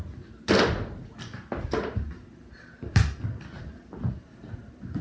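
A series of sharp thumps and knocks indoors, the loudest about a second in, another about three seconds in and one near the end, with smaller knocks between.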